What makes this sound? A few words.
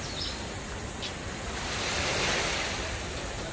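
ocean waves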